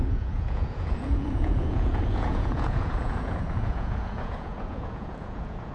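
Wind rumble on a bicycle-mounted camera's microphone while riding, with road noise, swelling into a louder hiss for a couple of seconds about one and a half seconds in.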